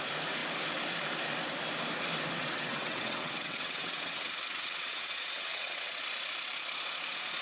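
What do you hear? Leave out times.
Embraer 120 Brasilia's Pratt & Whitney PW118 turboprop engines running steadily at idle: a broad propeller-and-exhaust rush with a thin, high turbine whine over it.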